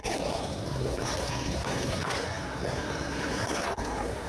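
Skateboard wheels rolling on smooth concrete, a steady rumble, with a few sharp clacks of boards hitting the concrete.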